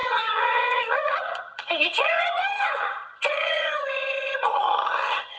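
A person's voice giving three long, high-pitched hollered calls, each held for a second or more; the first wavers and falls, the last is held level.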